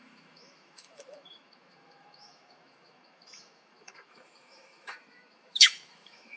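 Forest ambience: an insect's faint, evenly pulsing high trill runs throughout, with a few short chirps and scattered light clicks. Near the end comes one loud, sharp high call that falls steeply in pitch.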